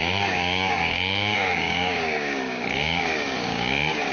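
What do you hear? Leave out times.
Two-stroke chainsaw cutting along a felled log, its engine speed rising and falling over and over as the chain bites into the wood and frees again.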